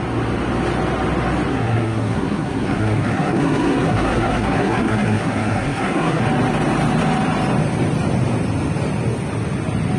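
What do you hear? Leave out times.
Street traffic: vehicle engines running and passing.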